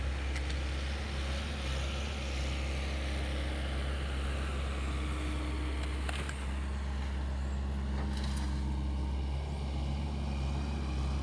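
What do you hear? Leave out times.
SANY mini excavator's diesel engine running steadily under working load, a constant low drone.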